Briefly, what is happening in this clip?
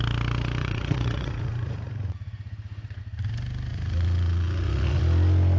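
2007 Yamaha Kodiak ATV's single-cylinder four-stroke engine running under load as it pushes deep snow with its plow, growing louder as it approaches, with a hiss of snow being shoved along.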